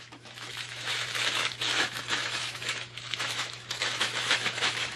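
Clear plastic packaging crinkling and rustling in irregular crackles as a figurine is pulled out of it by hand.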